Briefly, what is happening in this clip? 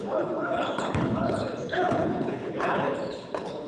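A basketball bouncing repeatedly on a hardwood gym floor amid players' footfalls and indistinct shouts, echoing in the large gym hall.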